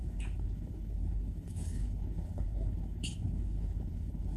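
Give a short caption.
Eating sounds close to the microphone: chewing and small wet mouth clicks, with a few sharp clicks and a brief rustle, over a steady low background hum.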